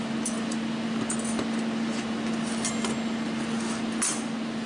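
Thin laser-cut steel kit pieces clicking and clinking lightly as they are handled and set down on a workbench, a few separate light knocks spread through the seconds, over a steady background hum.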